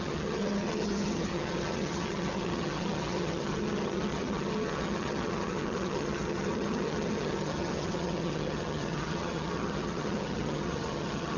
Saint-André, La Hoguette, France - La Hoguette - Abbaye dr St-André en Gouffern
La Hoguette - Calvados
Abbaye de St-André en Gouffern
Les ruches
Normandie, France métropolitaine, France, 9 September 2020